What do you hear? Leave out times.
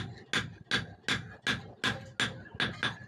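Hand hammer striking a steel straight sickle (sidka hasua) blade on an iron anvil block.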